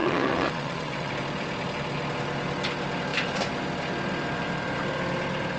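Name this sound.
skid steer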